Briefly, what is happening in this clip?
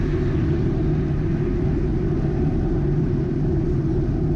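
Steady low rumble of wind and tyres heard from a camera on a moving bicycle. Two cars overtake on a damp road.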